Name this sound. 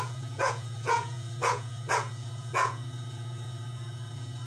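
dog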